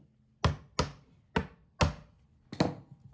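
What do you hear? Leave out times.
Narrow chisel chopping down into a wooden block, cutting out a small keyway.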